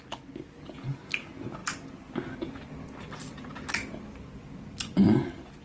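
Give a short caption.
Open-mouthed chewing and lip-smacking on a baked chicken drumstick.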